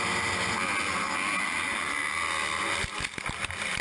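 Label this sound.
motocross bike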